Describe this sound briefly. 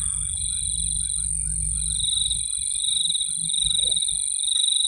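Night chorus of frogs and insects.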